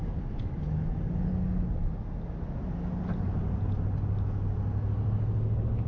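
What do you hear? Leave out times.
City street traffic heard from a moving bicycle: a nearby vehicle engine runs with a low, steady hum that shifts pitch a few times, over wind and road rumble.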